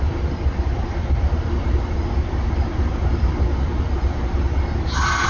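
Amtrak passenger train standing at the platform: a steady low rumble, with a hiss starting near the end.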